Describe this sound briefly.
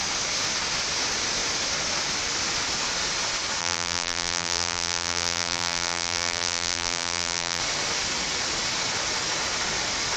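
A Panasonic welding robot's MIG arc hissing and crackling steadily as the torch lays a weld.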